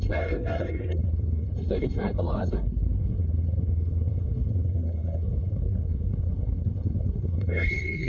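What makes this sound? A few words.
UTV engine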